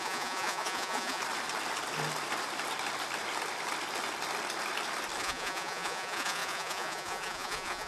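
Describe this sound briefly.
Audience applauding.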